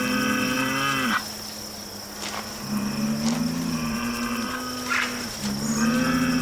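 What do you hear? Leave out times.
Spanish fighting bulls lowing.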